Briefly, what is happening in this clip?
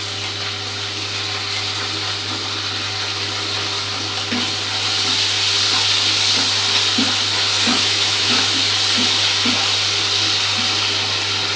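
Capsicum and masala sizzling in a hot frying pan as tomato sauce is squeezed in and stirred with a spatula.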